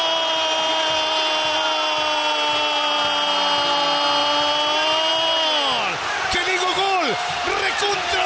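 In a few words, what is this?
commentator shout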